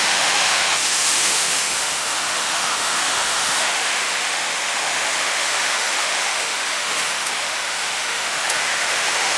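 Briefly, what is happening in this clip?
Steady outdoor hiss, broken into several edited stretches that start and stop abruptly.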